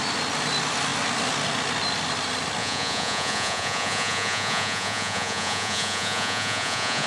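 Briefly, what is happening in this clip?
Several classic diesel earthmoving machines, Caterpillar bulldozers, motor graders and scrapers, running and working together.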